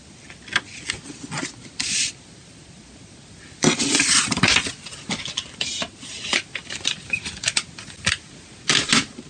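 Handling of a plastic CD jewel case and its paper booklet: scattered clicks, rustles and plastic clatter, loudest about four seconds in and again with a sharp clatter near the end as the case is set down on the table.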